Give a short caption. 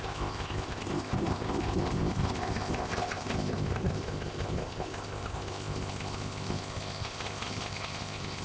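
Vintage farm tractors driving past one after another on a gravel road, their engines running steadily and swelling louder as each one passes close.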